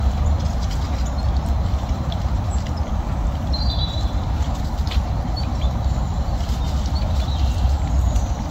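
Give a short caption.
Grey squirrels scurrying and digging in dry leaf litter: a light, irregular patter of rustles and clicks over a steady low rumble. A few short, high bird chirps come in now and then.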